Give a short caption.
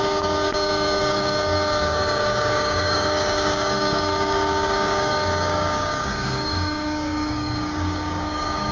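Radio-controlled Agusta A109 scale helicopter on Mini Titan electric mechanics, hovering and manoeuvring: a steady whine of motor, gears and rotor.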